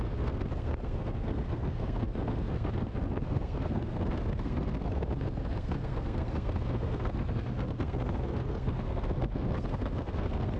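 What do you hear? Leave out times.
Steady wind rush on the microphone of a Honda Gold Wing touring motorcycle at motorway speed, over a low, even drone of engine and tyres.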